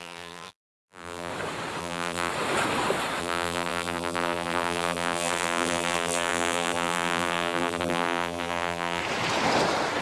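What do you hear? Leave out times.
Small waves of a calm sea washing onto a sandy beach: a steady surf hiss that swells as individual waves come in.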